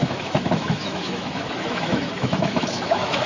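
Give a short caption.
Several paddles dipping and splashing in river water as a crew paddles a flat-bottomed assault boat, in short irregular splashes over a steady outdoor hiss.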